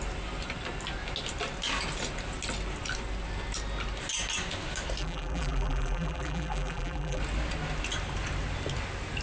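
Eating by hand: soft chewing and small wet mouth clicks, then fingers stirring watered rice in a steel bowl near the end. A sharp click about four seconds in is the loudest sound.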